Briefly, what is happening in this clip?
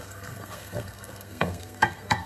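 Pak choy and beef sizzling in oyster sauce in a wok, stirred with a wooden spatula. The spatula scrapes and knocks against the pan now and then.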